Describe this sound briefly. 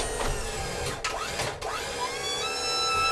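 Motorcycle lift's motor whining as the platform folds up.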